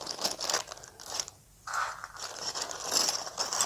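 Clear plastic parts bag crinkling as hands pull it open and work the model-kit parts out, in irregular bursts with a short lull a little before halfway.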